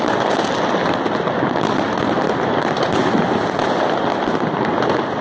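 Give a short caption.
Many fireworks and firecrackers going off at once: a dense, unbroken din of overlapping bangs and crackling.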